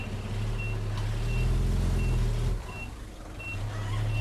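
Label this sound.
backup alarm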